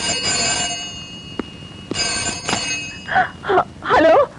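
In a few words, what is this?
telephone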